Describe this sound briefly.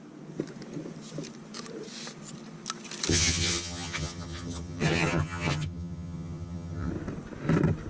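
Irregular knocks, scrapes and rustling as a camouflage-netted kayak and its paddle push through branches and brush in flooded timber, with several louder knocks scattered through.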